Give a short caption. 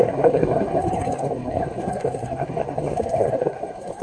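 Scuba diver breathing through a regulator underwater.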